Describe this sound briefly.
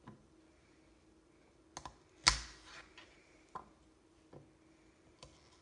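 Camping knife chopping carrots on a cutting board.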